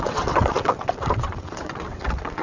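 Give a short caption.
Sheep hooves clattering irregularly on wooden floorboards as a group of sheep walks out over a slatted wooden ramp.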